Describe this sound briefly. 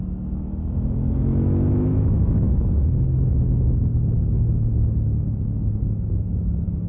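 KTM 890 Duke R's parallel-twin engine pulling along on the road, its note rising and falling as the throttle is opened and closed and it goes through the gears.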